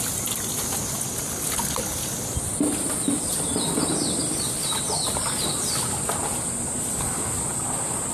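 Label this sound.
water splashing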